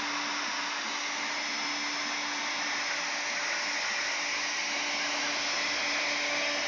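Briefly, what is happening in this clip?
Wood router used as a CNC router's spindle, running at speed with a steady high whine while a small ball-nose bit cuts wood on a finishing pass.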